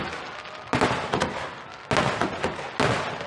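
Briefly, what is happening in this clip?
Aerial firework shells bursting.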